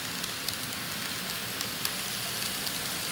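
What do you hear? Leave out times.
An N-scale model coal train of empty hoppers behind diesel locomotives running along the track: a steady hissing whir of wheels on rail and motor.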